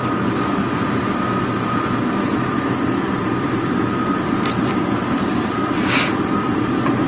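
Van engine idling steadily, with a thin steady tone running over the low rumble. A few light clicks and a short rustle of plastic packaging about six seconds in.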